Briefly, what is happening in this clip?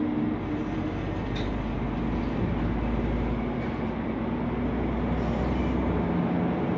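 Inside a Mercedes-Benz Conecto NG CNG city bus under way: its rear-mounted Mercedes M 936 G turbocharged gas engine and cooling fan run noisily.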